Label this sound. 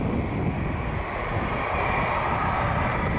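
jet engine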